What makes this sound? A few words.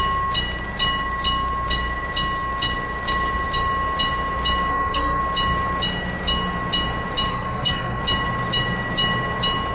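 crossing bell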